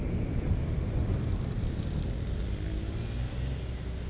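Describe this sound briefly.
Wind rushing over a bicycle-mounted Contour GPS action camera's microphone while riding, a steady low rumble that eases off slightly, with road traffic behind it.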